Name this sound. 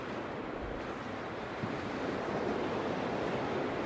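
surf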